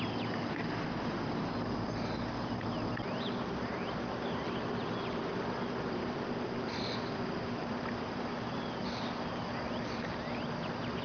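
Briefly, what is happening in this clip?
Outdoor ambience.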